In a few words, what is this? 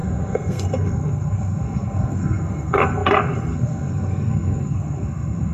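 kitchenware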